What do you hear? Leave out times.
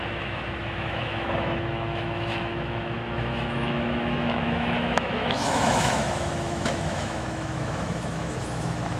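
SUV engine working hard under load as the vehicle climbs a steep dirt slope. The engine note holds steady, with slight shifts in pitch as the throttle changes.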